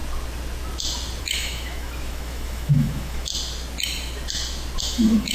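Computer mouse clicking: about seven short, sharp clicks, some in pairs half a second apart.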